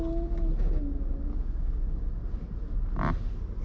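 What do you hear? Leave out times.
Low, steady rumble of the family car heard from inside the closed cabin as it idles or creeps along.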